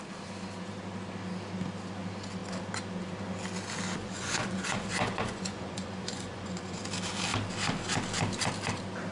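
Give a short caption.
Kitchen knife cutting a frozen slab of homemade vegetable bouillon into cubes on a cutting board.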